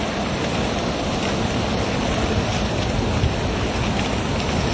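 Steady rushing noise of river water, with wind on the microphone.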